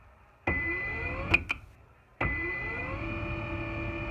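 Bulat Stair Friend stairlift drive motor starting with a rising whine, running for under a second, then cutting out with a sharp click; after a short pause it starts again with a rising whine and runs steadily. The repeated stopping is the fault this lift shows when it is run from its remote.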